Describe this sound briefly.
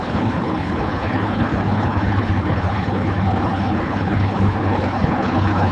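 Steady hum of distant city traffic and airport activity heard from high above.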